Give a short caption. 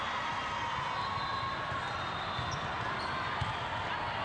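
Hall ambience during indoor volleyball play: a steady din of many voices and calls, with volleyballs bouncing and being hit.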